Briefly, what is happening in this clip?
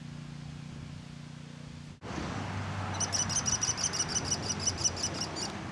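American kestrels calling: several rapid strings of high, sharply repeated notes.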